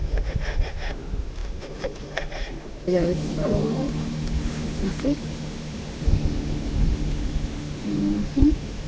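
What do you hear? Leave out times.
Knife chopping callaloo on a cutting board, a quick run of taps, with wind rumbling on the microphone.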